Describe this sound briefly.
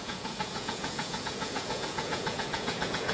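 Miniature live-steam locomotive working along the line, its exhaust beating in a fast, even rhythm over a hiss of steam and growing louder as it approaches.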